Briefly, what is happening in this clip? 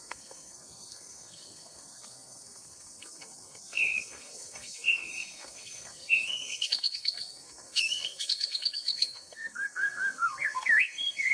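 White-rumped shama singing in varied phrases: quick clicking notes.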